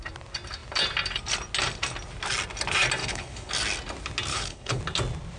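Steel caliper mounting bracket, bolts and shims clinking and scraping against the spindle as they are fitted into place by hand: a string of irregular metallic clicks and short scrapes.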